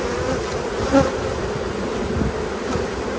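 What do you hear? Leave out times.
Steady buzzing of a mass of honeybees around an open hive, from a colony the beekeeper calls a bit pissy, stirred up and defensive.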